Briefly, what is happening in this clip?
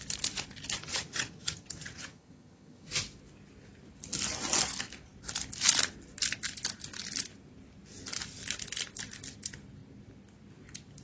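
Thin clear plastic sleeves crinkling and rustling as makeup brushes are slid out of them, in irregular bursts.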